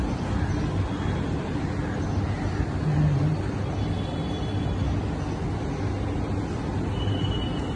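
Steady road traffic noise with a low engine hum.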